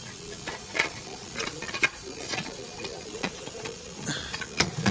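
Plastic underbody cover being worked loose by hand: irregular clicks, scrapes and knocks of plastic against the car's underside, with a heavier thump about five seconds in.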